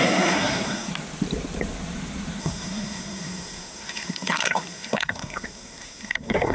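Underwater water noise heard through a diving camera: a rush of water and bubbling, loudest at the start and fading over a few seconds, with scattered clicks and a few short loud bursts of bubbling and knocking near the end while a speared tilapia and the spear shaft are handled.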